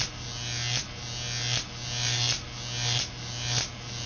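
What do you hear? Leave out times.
Jacob's ladder traveling-arc display running: a loud electric buzz with a steady hum.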